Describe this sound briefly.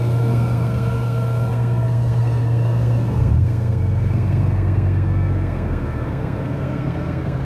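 Farm tractor's diesel engine running steadily under load as it powers a PTO-driven flail mower cutting brush, its low engine note shifting several times.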